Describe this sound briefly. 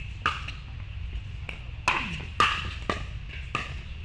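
Pickleball paddles striking a hard plastic pickleball during a rally.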